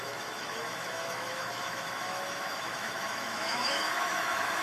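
Pulse Ecoped e-bike's electric motor spinning the wheel under throttle, a mechanical whine that rises slowly in pitch as it gathers speed and gets a little louder about three and a half seconds in. It is running on a freshly fitted pack of UPS batteries being tested for enough power to turn the wheel.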